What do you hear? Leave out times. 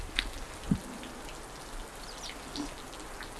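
Metal spoons clinking and scraping against ceramic soup bowls while eating, heard as faint, scattered light ticks and clicks.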